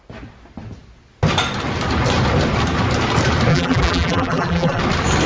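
Line-shaft-driven milling machine, turned by a leather flat belt, starting up with a slitting saw on its arbor: a steady mechanical clatter of rapid clicks that comes in suddenly about a second in. A thin high ringing joins near the end. The saw is set up to cut the 45-degree split in a piston ring.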